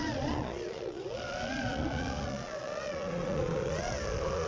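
FPV quadcopter's electric motors and propellers whining, the pitch swinging up and down quickly with throttle, over wind noise on the onboard microphone.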